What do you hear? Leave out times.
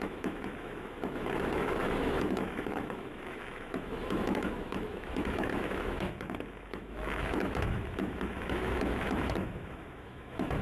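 Fireworks display.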